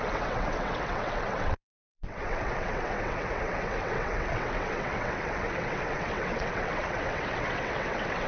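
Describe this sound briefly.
Shallow, rocky creek running over stones and gravel.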